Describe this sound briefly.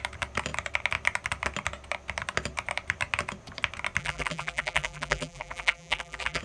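Continuous fast typing on a foam-modded Rakk Pirah mechanical keyboard with lubed Akko Jelly Black linear switches and XDA keycaps, giving a deep, thocky keystroke sound.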